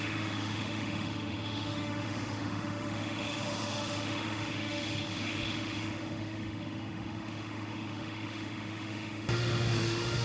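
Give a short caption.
Schlüter tractor's diesel engine running steadily as it pulls a loaded silage wagon away, the sound slowly fading.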